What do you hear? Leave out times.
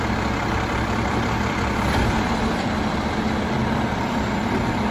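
Mack LEU garbage truck's engine idling steadily.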